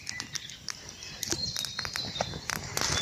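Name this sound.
birds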